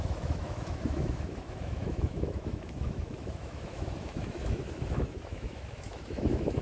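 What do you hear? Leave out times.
Wind rumbling on the microphone over slow-moving vehicles.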